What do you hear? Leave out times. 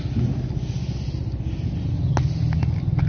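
Small plastic toy soccer-ball container being handled and twisted open by hand: a few sharp plastic clicks and scraping, over a steady low hum.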